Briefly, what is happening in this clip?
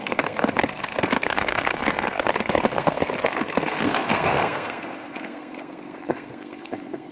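A two-stroke chainsaw runs at high revs through a felling cut, its pitch dipping a few times as the chain bogs in the wood.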